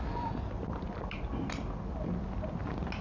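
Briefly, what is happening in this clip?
Close-up mouth sounds of eating fufu with slimy ogbono soup by hand: chewing with scattered sharp, wet smacks and clicks at irregular intervals.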